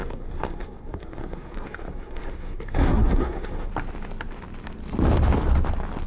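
Hands crushing and rubbing crumbly reformed gym chalk and loose chalk powder, with a constant light crackle of breaking bits. Two louder, longer crushes come about three and five seconds in.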